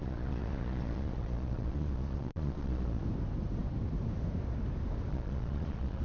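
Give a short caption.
Wind buffeting the microphone of a moving car's camera over steady road noise.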